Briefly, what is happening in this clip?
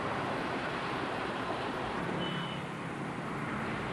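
Steady road-vehicle noise.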